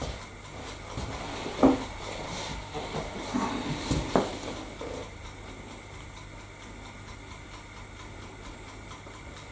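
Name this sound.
handling noise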